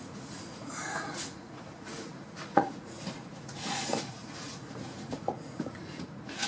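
Small bar clamp being taken from a rack and clamped onto a tall plywood board: rustling handling noise, a sharp knock about three seconds in, and a few light clicks near the end as the clamp is tightened.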